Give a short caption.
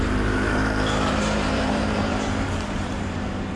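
Road traffic: a vehicle passing close by.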